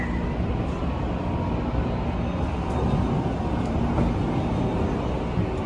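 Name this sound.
platform door buzzer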